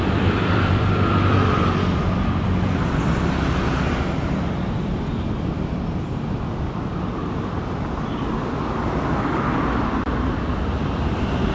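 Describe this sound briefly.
Road traffic: motor vehicles running and passing, a steady low rumble that swells now and then as vehicles go by.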